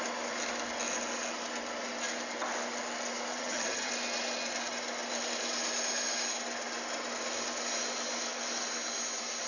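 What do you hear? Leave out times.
Bandsaw running and cutting through a thick wooden spoon blank as the underside of the bowl is sawn to shape. A steady motor hum sits under the sound of the blade in the wood.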